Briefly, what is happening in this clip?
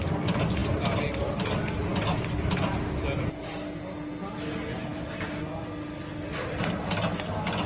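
Workshop machinery running.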